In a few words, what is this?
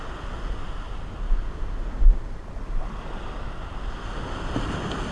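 ocean waves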